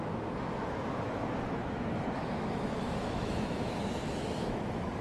Goss - Grove, Boulder, CO, USA - 3rd Floor Roadside Balcony